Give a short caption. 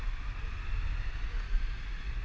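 Honda 250 motorcycle on the move, its engine running under heavy wind rumble on the microphone.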